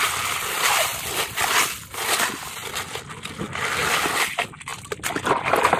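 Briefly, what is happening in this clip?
A hand stirring and digging through wet gravel in a plastic toy truck bed: stones scraping and clattering against each other and the plastic, with water sloshing.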